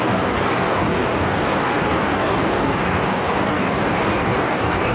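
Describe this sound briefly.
Steady, unbroken rush of flowing canal water.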